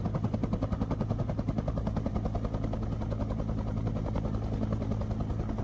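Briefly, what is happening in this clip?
Bell UH-1H Huey helicopter's two-bladed main rotor beating steadily over its turbine as it lifts off and climbs away overhead.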